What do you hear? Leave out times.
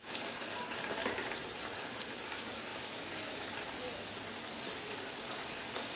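Balls of bread, egg and coconut dough deep-frying in hot oil in a metal kadai: a steady sizzle with scattered small pops.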